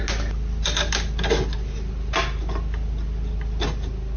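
About half a dozen scattered light clicks and taps as a small bent-tab flapper cap is handled and fitted onto the end of a pipe, the sharpest tap a little past halfway.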